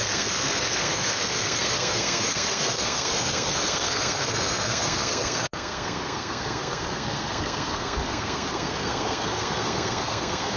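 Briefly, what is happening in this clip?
Mountain stream rushing over rocks, a steady hiss of water.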